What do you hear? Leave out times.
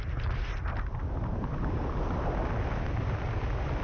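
Rushing airflow buffeting a speed-flying pilot's camera microphone in flight, a loud, heavy rumble that swells and eases in gusts.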